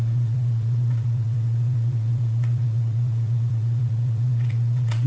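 A loud, steady low electrical hum, with a few faint clicks from a small screwdriver turning a screw in a MacBook Air's aluminium bottom case.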